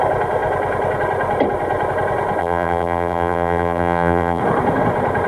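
Motorcycle engine running steadily, with one sharp click about one and a half seconds in.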